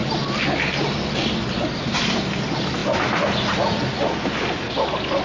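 Soft, irregular rustling and breathy noises as a man and an adult male gorilla move against each other in a bed of straw, over a low steady hum.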